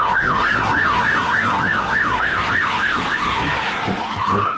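Fire engine siren yelping, its pitch sweeping quickly up and down about three times a second, then switching to a slower wail that dips and climbs again near the end.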